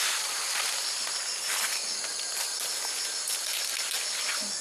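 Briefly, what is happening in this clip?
Rural garden ambience: a steady high-pitched buzz of insects, with birds calling in quick runs of short chirps a few times. Scattered clicks and rustles of plants being handled are mixed in.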